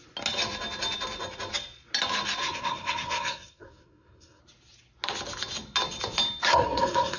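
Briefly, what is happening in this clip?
A metal hand scraper scrapes rust off a steel wheel hub face in runs of rasping strokes, the cleaning done before a new brake rotor is fitted.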